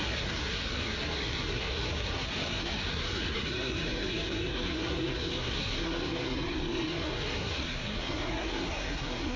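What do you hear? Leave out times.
Sport motorcycle engine running hard on a racetrack, heard from an onboard camera with heavy wind rush.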